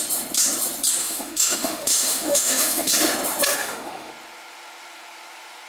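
Power hammer striking a top tool on a red-hot round steel bar, about two blows a second. The blows stop about four seconds in, leaving a steady machine hum.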